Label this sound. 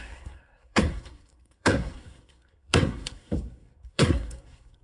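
axe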